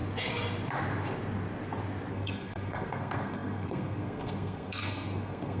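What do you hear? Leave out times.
Kitchen dishes and utensils being handled.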